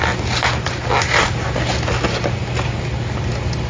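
Hands working open a packed shipping box: a sharp click about half a second in, then rustling and a few light taps, over a steady low hum.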